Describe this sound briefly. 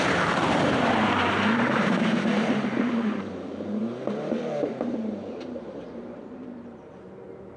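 Historic racing cars going past one after another at speed, their engines revving hard, the pitch of each sweeping up and falling away as it passes.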